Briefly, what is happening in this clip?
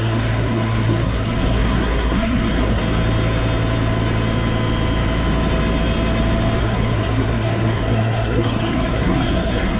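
Bell UH-1 'Huey' turbine helicopter in forward flight, heard from inside the cockpit.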